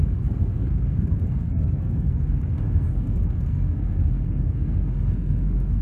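Cabin noise of a jet airliner heard from a seat over the wing during the takeoff roll: the engines at takeoff thrust and the wheels rumbling on the runway, a loud, steady, deep noise.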